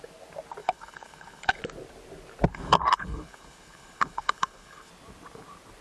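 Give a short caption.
Water sloshing and splashing around a handheld camera as it dips under and breaks back out of the surface.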